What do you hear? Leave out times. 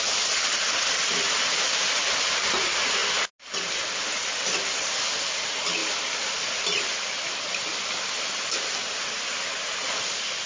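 Mushrooms, shrimp and mustard greens sizzling in a hot oiled wok as a metal spatula stirs them, with scattered scrapes and clicks of the spatula against the pan.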